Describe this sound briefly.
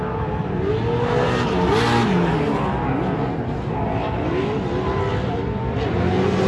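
Race vehicle engines at an off-road race, several revving up and down over one another.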